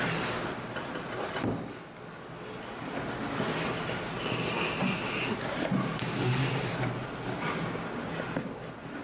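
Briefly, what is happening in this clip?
Putty knife scraping and pressing wood filler into the joints of a small pine box, with light knocks and handling of the wood pieces.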